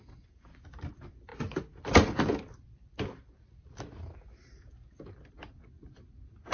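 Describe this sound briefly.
Scattered clicks and knocks from the plastic body and chassis of an Axial SCX10 III Gladiator RC crawler being handled and tilted.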